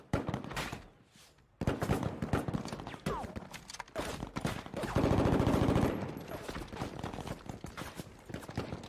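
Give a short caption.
Firefight gunfire.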